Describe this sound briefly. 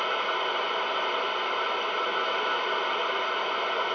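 Steady receiver static hiss from a Connex CX-33HPC1 10-meter export CB radio, played through an external speaker. It holds even, with no crackles or dropouts, while the speaker plug is wiggled in its jack: the speaker jack is making good contact.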